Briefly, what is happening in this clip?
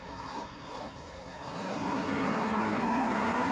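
Classic rally cars at full throttle passing one after another, their engines revving hard. The pitch drops and climbs again repeatedly as the drivers lift off, change gear and accelerate away.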